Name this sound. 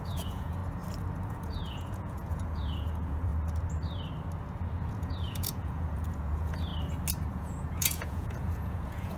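bird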